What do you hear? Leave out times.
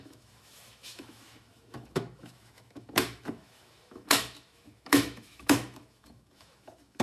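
Plastic housing of a multi-parameter patient monitor being handled and turned over on a workbench: a string of irregular knocks and clacks, about ten, with rubbing and shuffling between them.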